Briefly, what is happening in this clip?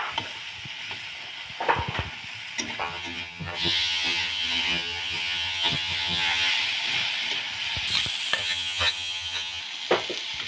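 Spices and brinjal sizzling in hot oil in a metal kadai while a metal spatula stirs, with scattered scrapes and clicks of the spatula against the pan.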